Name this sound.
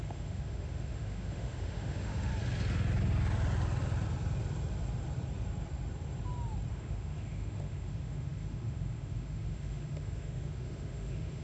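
vehicle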